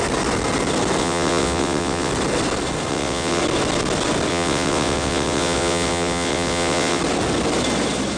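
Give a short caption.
CH-149 Cormorant search-and-rescue helicopter running steadily in a hover, heard from inside the cabin with the side door open: a heavy rotor and turbine rumble with a thin, steady high whine over it.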